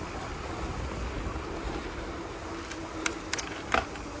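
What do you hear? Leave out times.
Bicycle rolling along a concrete trail: steady wind and tyre noise, with a faint hum.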